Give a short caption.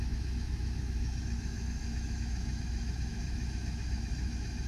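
Ford F-550 bucket truck's engine idling steadily while its hydraulic boom is lowered.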